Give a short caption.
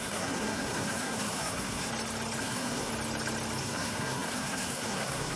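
Diesel engine of a horizontal directional drill running steadily with a deep rumble.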